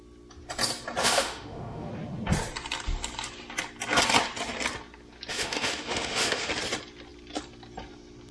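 A plastic bag of brown sugar crinkling as it is handled and poured, and a metal spoon scraping and clinking in a stainless steel saucepan as the sugar is stirred in. The rustles and clinks come in short, uneven bursts.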